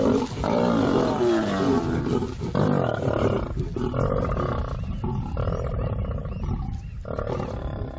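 Lions growling and snarling in a string of harsh calls, some short and some held about a second: a squabble over a carcass.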